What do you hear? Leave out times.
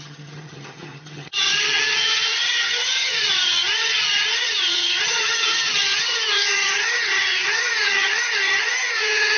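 Handheld electric angle grinder with a buffing wheel polishing stainless steel railing pipe. The motor runs with a high whine whose pitch wavers up and down as the wheel is pressed and moved along the pipe.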